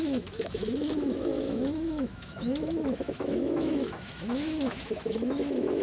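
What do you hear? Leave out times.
Speckled pigeon cooing over and over.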